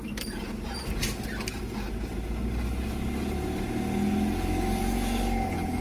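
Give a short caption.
Two-cylinder van's engine running and tyre noise heard from inside the cabin while driving on a paved road.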